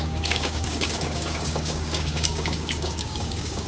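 A stream of water splashing and pattering onto a car's windshield and bodywork, with a steady low hum underneath.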